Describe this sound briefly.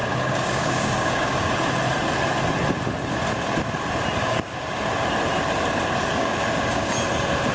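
2007 American LaFrance ladder truck running loudly as it pulls out of its bay on an emergency response.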